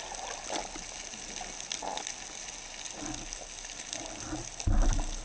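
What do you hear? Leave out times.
Underwater churning water and bubbles heard through an action camera's waterproof housing: a steady hiss broken by several runs of uneven low rumbling bursts.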